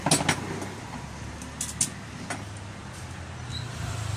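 A few short, sharp clicks and knocks of an electric fan's plastic and metal parts being handled and fitted together during reassembly, two close together near the start and a few more about two seconds in, over a steady low hum.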